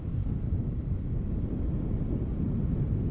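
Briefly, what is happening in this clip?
Steady low rumble of wind buffeting the microphone and road noise from a moving vehicle travelling along a road.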